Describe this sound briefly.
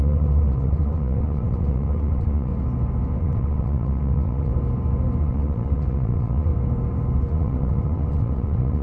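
Steady drone of a Class 158 diesel multiple unit running at speed, heard inside the carriage: the underfloor diesel engine's low hum, rumble of wheels on rail and a steady whine.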